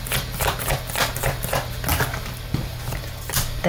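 A deck of tarot cards being shuffled by hand: a run of sharp card snaps and taps, about three a second, thinning out, with one louder tap near the end.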